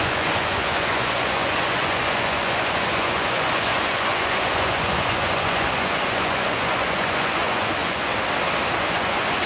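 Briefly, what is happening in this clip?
Steady rain falling on leaves and roofs, a dense even hiss.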